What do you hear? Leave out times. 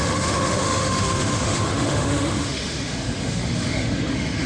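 Double-stack intermodal container cars of a freight train rolling past at track side: a steady rumble of steel wheels on the rails.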